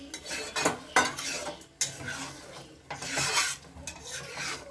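A steel spoon stirring and scraping thick egg tadka around a steel kadai, with irregular scrapes and clinks of metal on metal.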